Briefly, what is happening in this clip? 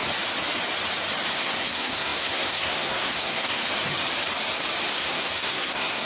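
Small mountain waterfall pouring over rocks into a pool, a steady rush of water.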